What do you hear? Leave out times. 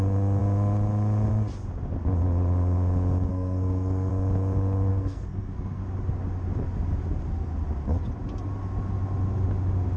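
Supercharged 1.6-litre Mazda Miata inline-four (Jackson Racing M45 supercharger) pulling through the gears, heard from inside the open-top cockpit.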